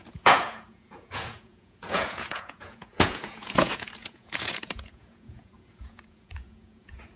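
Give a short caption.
Clear plastic packaging bags crinkling and rustling in irregular bursts as packages are handled and pulled out of a cardboard box.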